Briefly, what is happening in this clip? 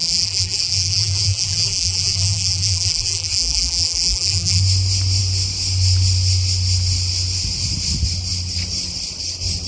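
A steady, high-pitched insect chorus running without a break.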